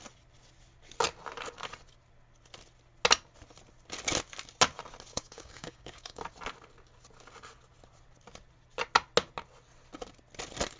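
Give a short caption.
A deck of oracle cards being shuffled by hand: steady papery rustling of the cards sliding against each other, with irregular sharper snaps.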